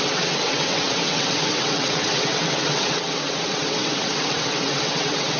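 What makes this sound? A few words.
spray nozzle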